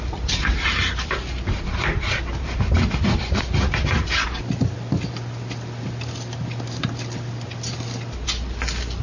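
Kitchen knife cutting an orange on a wooden cutting board: a series of sharp knocks as the blade hits the board, with rubbing slices through the rind. Quieter cutting follows in the second half as the peel is sliced off the wedges, with a few light ticks.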